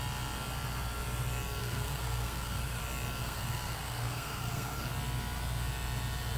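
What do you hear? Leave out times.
Electric hair clippers buzzing steadily while cutting through a head of thick, grown-out hair.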